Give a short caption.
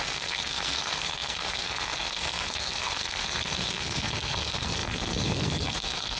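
Pieces of fish deep-frying in plenty of hot oil in a pan over a wood fire: a steady, dense sizzle with scattered crackles and pops.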